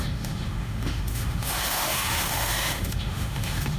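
Handling noise on a backpack seed broadcaster: a rough, scraping rustle lasting about a second, a little under two seconds in, as its padded harness is handled, over a steady low rumble.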